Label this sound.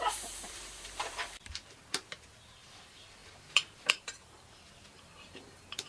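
utensils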